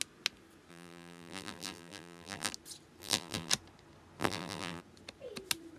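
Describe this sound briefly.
Irregular sharp clicks and taps from the tablet and phone being handled.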